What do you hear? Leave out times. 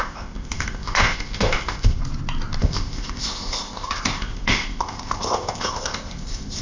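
Hands opening and handling small cardboard trading-card boxes and their contents: a string of irregular clicks, taps and short scrapes of cardboard and card.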